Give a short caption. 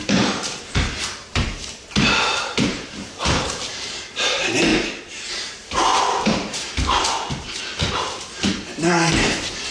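A man breathing hard in rhythmic, voiced gasps and grunts during a bodyweight exercise, with thuds of hands and feet landing on a wooden floor.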